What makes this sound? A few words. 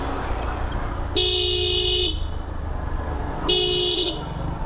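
vehicle horn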